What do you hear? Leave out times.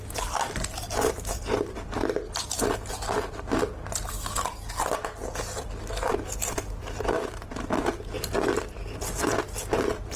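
A person biting and chewing hard ice.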